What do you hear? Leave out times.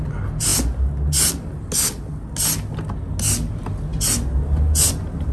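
Plastic trigger spray bottle of grease remover being pumped over and over.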